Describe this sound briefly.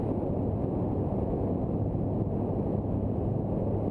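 Engine and propeller of a radio-controlled Fieseler Fi 156 Storch scale model in flight. Two long stretches of loud, rough wind-buffeted engine noise come from a camera riding on the model. They alternate with the model heard from the ground as a steadier drone whose pitch rises and falls as it passes. The sound changes abruptly at each cut.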